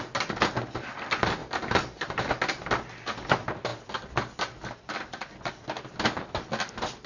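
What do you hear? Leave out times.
Hand tool clacking and clicking against corrugated steel roofing sheets as their top ends are bent up, a dense, irregular run of sharp metallic clicks with the sheet metal rattling.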